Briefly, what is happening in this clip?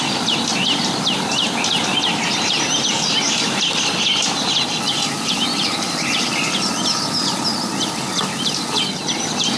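Many birds chirping and calling in a dense, continuous chorus over a steady low background rumble.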